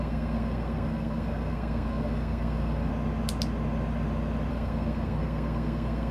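Steady low background hum with no speech, and a faint double click about three seconds in.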